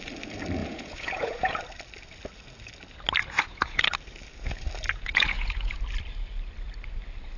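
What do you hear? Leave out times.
Muffled rushing and gurgling of water heard through a submerged camera, with occasional light ticks.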